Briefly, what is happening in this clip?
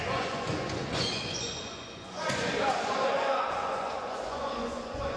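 Futsal ball repeatedly kicked and bouncing on a wooden gym floor in an echoing hall, with many short high shoe squeaks and players calling out.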